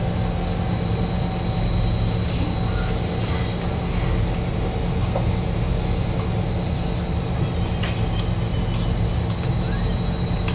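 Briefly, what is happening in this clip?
Steady hum inside a stationary Kawasaki Heavy Industries C151 train car with its doors open, its onboard equipment and ventilation running, with scattered faint clicks and footsteps.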